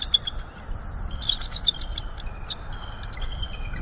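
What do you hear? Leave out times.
Bald eagles calling: repeated runs of high, chittering, piping notes.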